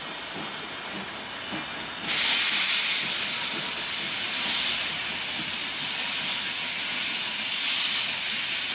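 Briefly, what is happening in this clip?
Class 75 tank steam locomotive pulling away from a station: a few low, regular chuffs.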